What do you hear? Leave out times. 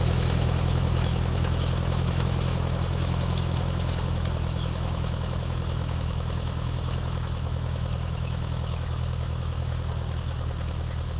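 1955 Ford 650 tractor's four-cylinder gasoline engine working steadily while pulling a disc harrow through tilled garden soil.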